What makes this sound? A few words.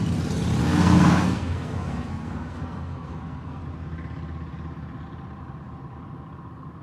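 motor vehicle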